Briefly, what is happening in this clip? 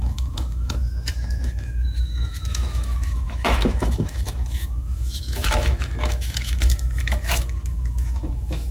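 Clicking and tapping of a screwdriver on screws and hard plastic trim as the cruise control switch is unscrewed and lifted out of a steering wheel.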